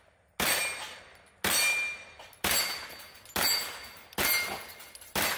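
Aimed semi-automatic fire from an AK-pattern rifle: one shot right at the start and six more, roughly one a second, each with a short echoing tail. After several of the shots a thin ringing follows, the steel targets being hit.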